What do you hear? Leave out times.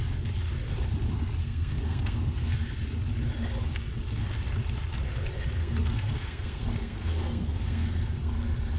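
Bicycle rolling along a dirt trail: a steady low rumble of tyres and wind buffeting a bike-mounted camera's microphone, with a steady hum underneath.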